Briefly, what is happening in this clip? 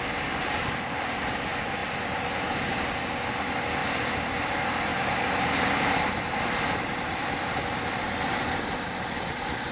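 Jet engines of an Airbus A320 airliner on final approach and touching down.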